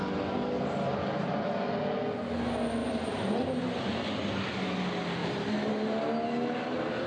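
Several racing car engines at high revs, overlapping as the cars pass through a corner one after another. The pitch drops about halfway through, then climbs steadily over the last two seconds as a car accelerates out of the corner.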